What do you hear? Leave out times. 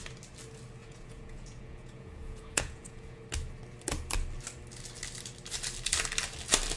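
Panini Prizm basketball cards being flipped through and sorted by hand: irregular sharp flicks and clicks of card stock, with some crinkling of a pack wrapper.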